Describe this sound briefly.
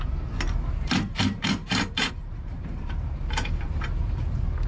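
Hand tools clicking and knocking on metal as a part is bolted down.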